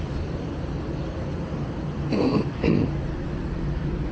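Steady rumble of city street traffic. About two and a half seconds in, two short voice-like sounds come in quick succession, and the second is louder.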